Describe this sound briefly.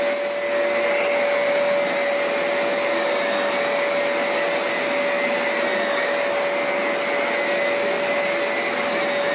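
ZeroG floating vacuum running with its motorized power head pushed back and forth over carpet.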